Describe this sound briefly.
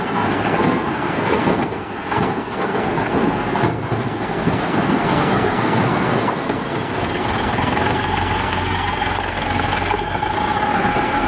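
Thaco Forland dump truck's diesel engine running steadily as its hydraulic hoist tips the bed up.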